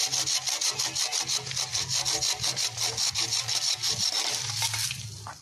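Hand saw cutting through a mature cassava stem in fast, even back-and-forth strokes. The sawing stops a little more than a second before the end.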